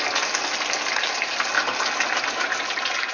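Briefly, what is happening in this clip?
Spice curry with pork and vegetables sizzling and crackling in a frying pan as it is stirred with a wooden spatula.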